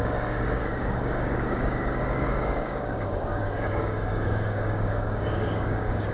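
Royal Enfield Shotgun 650's 648 cc parallel-twin engine running steadily under way. Its note shifts slightly about two and a half seconds in.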